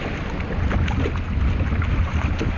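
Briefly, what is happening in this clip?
Wind buffeting the microphone on an open boat, with water sloshing against the hull.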